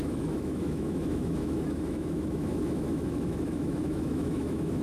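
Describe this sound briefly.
Steady, low cabin noise of a Boeing 737-700 in flight, heard inside the cabin over the wing: its CFM56-7B engines running and air rushing past the fuselage in one even drone.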